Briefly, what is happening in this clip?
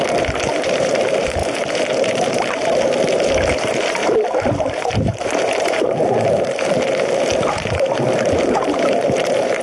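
Underwater ambience picked up by a camera over a coral reef: steady water noise with constant fine crackling and a few low thumps.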